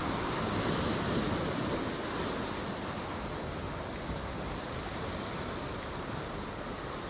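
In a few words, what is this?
ocean surf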